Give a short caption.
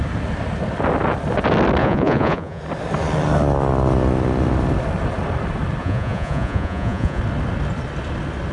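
Steady road and engine rumble with wind buffeting the microphone, recorded from a moving vehicle.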